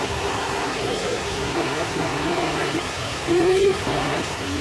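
A woman singing a hymn unaccompanied, a slow line of held notes, over the loud, steady rush of a waterfall.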